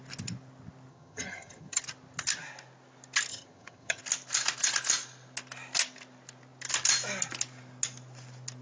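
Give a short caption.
AR-15 rifle being worked by hand while clearing a malfunction.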